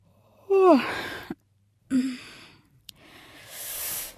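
A woman sobbing. A falling, moaning sob comes about a second in and a shorter one around two seconds, followed by a long breathy exhale.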